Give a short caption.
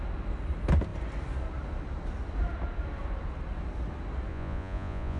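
Factory floor ambience: a steady low rumble of industrial machinery, with scattered sharp knocks.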